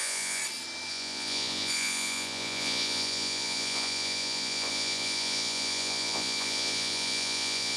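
Table saw running with a steady high whine, ripping lengths of wood into square sticks as they are fed through the blade.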